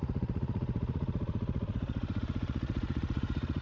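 450 dirt bike's single-cylinder four-stroke engine idling steadily with an even, rapid pulse.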